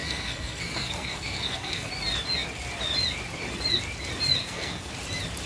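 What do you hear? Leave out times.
Many quail chicks peeping: a continuous chorus of short, high chirps, with a low steady hum underneath.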